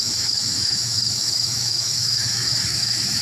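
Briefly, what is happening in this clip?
Steady high-pitched chorus of insects such as crickets, trilling with a fine, fast pulse.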